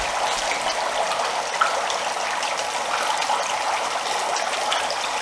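Dry ice bubbling steadily in hot water, a constant rushing, fizzing bubbling as it gives off thick fog.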